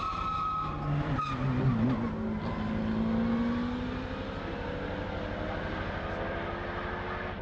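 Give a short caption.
Mercedes-AMG GT Track Series' 4.0-litre twin-turbo V8 launching hard from a standstill with wheelspin, tyres screeching as the engine revs climb steadily while the car accelerates away.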